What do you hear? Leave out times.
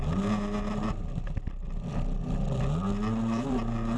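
Stand-up jet ski engine revving up and down again and again with the throttle.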